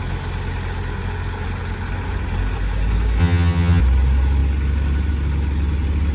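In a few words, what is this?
bulldozer engine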